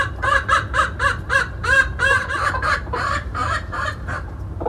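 Silkie chickens clucking in a rapid run of short repeated calls, about three to four a second, which stop about four seconds in.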